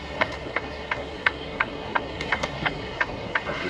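Semi truck's diesel engine idling low inside the cab, with a flasher relay ticking steadily about three times a second.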